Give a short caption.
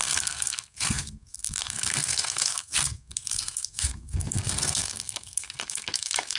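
Clear bead-filled (fishbowl) slime squeezed and stretched by hand.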